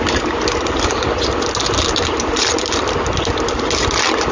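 Foil wrapper of a Yu-Gi-Oh booster pack crinkling and crackling as it is handled and torn open. The sharpest crackles come about two and a half seconds in and near the end.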